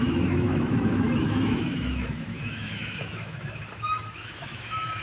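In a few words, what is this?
truck engine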